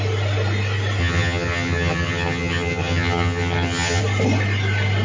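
A few faint metal clinks and knocks as a starter solenoid's plunger and body are handled and fitted onto a starter motor's drive-end housing, over a steady low hum.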